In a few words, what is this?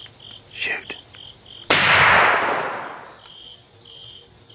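shotgun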